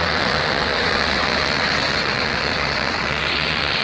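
Double-decker bus driving past close by over steady street traffic noise; its low engine hum fades away near the end as it clears.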